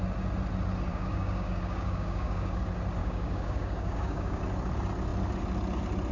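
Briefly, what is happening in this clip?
Diesel engine of a JCB 3DX backhoe loader running steadily with a deep drone while it holds itself up on its boom and bucket.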